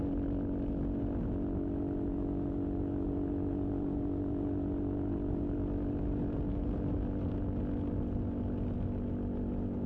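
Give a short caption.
Kawasaki KLR single-cylinder motorcycle engine running steadily at highway cruise, about 85 mph at around 6,000 RPM, which is a little high for this bike, with wind rush underneath. The pitch holds level throughout.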